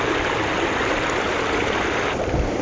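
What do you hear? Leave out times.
Shallow creek running over stones.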